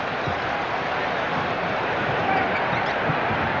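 Steady crowd noise from a packed basketball arena, with a few thuds of a basketball bouncing on the hardwood court.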